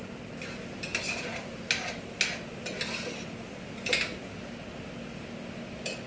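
Kitchen utensils and dishes clinking and knocking, about eight short, scattered strikes, over a steady low hum.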